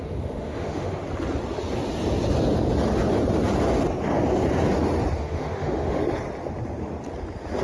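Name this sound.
ocean waves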